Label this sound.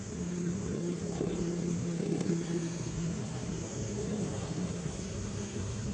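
engine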